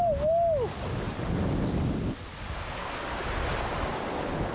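Surf washing and foaming over a rocky reef ledge, with wind buffeting the microphone. A man's drawn-out shout in the first second is the loudest thing.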